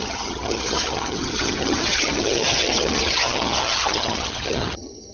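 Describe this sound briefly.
Feet wading through ankle-deep water on a flooded walkway: a continuous sloshing and splashing of steps.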